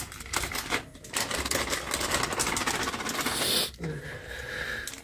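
Rapid crackling and rustling as hands mix shredded cabbage with gram flour in a steel bowl, along with the crinkle of a plastic flour packet being handled.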